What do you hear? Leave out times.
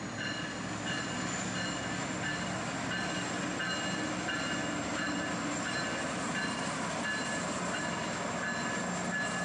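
MARC commuter train with a diesel locomotive rolling past.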